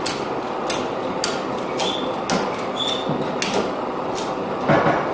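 Ratchet strap being cranked tight: a run of sharp ratchet clicks about every half second, with a slightly louder knock about four and a half seconds in. The strap is pulling a torch-heated fuselage tube up into its bend, and a propane torch hisses steadily underneath.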